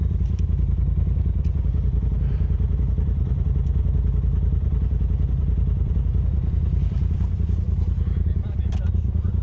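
Polaris RZR side-by-side engine idling steadily while the machine stands still, with a few light clicks.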